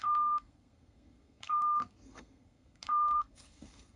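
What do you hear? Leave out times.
Samsung SGH-T410 flip phone's keypad beeps as its keys are pressed over and over to scroll through menus. Most are short beeps at one pitch, some held a little longer.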